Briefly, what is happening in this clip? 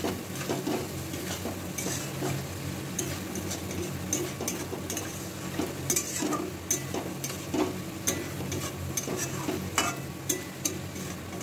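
A spatula scraping and tapping against a metal kadai in many short, irregular strokes as pointed gourds are stirred through a thick spiced yogurt masala. The masala fries steadily underneath.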